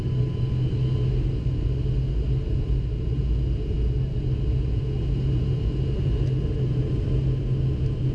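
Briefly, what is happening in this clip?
Steady drone of an ATR 72-500's Pratt & Whitney PW127 turboprop engines and propellers at taxi power, heard inside the cabin: a deep, even hum with a strong low tone.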